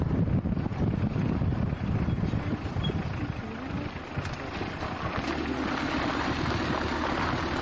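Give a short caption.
A car driving, heard from inside through a camcorder microphone.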